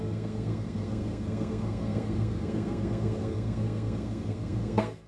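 A steady low droning rumble with a few held tones, stopping abruptly about four and a half seconds in.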